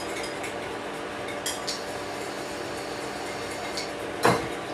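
A wire whisk beating a dressing in a ceramic bowl, its wires clicking and scraping against the bowl. A few louder knocks come through, the loudest near the end.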